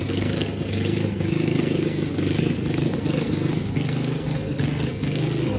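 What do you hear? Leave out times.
Walk-behind gas lawn mower engine running steadily while cutting grass, with frequent short ticks over the top.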